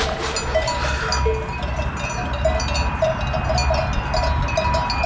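Cowbells on grazing cattle clanking irregularly, several bells ringing at slightly different pitches.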